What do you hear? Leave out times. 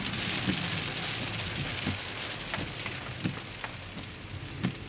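Heavy rain falling on a moving car, heard from inside the cabin, with a low hum of the car running on the wet road.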